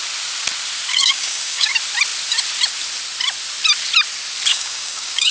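Steady hiss of a rocky stream's water cascading over boulders, with about a dozen short, squeaky chirps from a bird at irregular intervals, and a single sharp click about half a second in.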